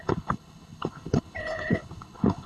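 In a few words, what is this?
cat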